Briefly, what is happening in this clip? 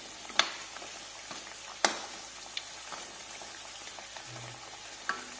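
Potato slices frying in hot oil in a wok, a steady sizzle, with a metal spatula clicking and scraping against the wok now and then as the slices are turned.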